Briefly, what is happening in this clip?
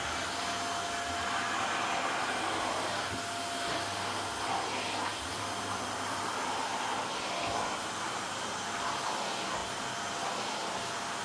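Blue canister vacuum cleaner running steadily, its motor noise with a steady whine, as the wand is worked over carpet.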